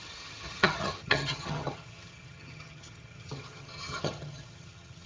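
Wooden spatula and spoon stirring and tossing noodles in a metal pot. The noodles scrape and rustle against the pot in two spells, with a low steady hum underneath from about one and a half seconds in.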